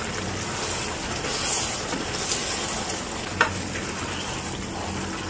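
Vegetable and tomato sauce sizzling gently in a frying pan while it is stirred with a plastic spatula: a steady soft hiss, a brief louder scrape about one and a half seconds in, and a single sharp click of the spatula about three and a half seconds in.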